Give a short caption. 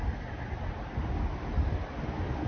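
Wind buffeting the microphone outdoors: an uneven low rumble that rises and falls in gusts.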